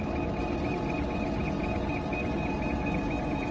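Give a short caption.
CO2 laser engraver running through an engraving job on a metal tumbler turned by a rotary attachment: a continuous even mechanical drone with a steady high whine from the machine's motors and fans.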